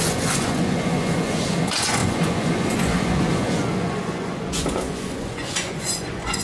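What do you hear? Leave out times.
A large knife chopping through pressed toasted sandwiches onto a plastic cutting board.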